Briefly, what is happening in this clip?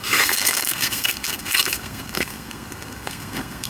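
A small cardboard box being opened and handled.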